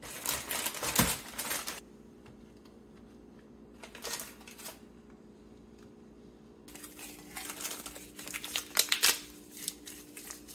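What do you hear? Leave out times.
Groceries being unpacked by hand on a kitchen countertop: crinkling plastic bags and wrappers, with scattered clicks and knocks as items are set down.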